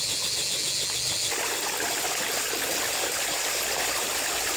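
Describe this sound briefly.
Insects trilling in a dense, high-pitched chorus over a low rumble.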